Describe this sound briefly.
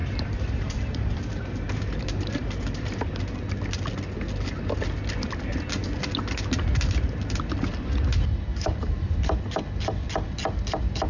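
A low steady rumble.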